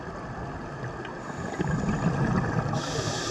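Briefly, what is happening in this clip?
Scuba diver breathing through a regulator underwater.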